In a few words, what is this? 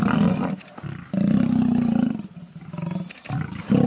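lion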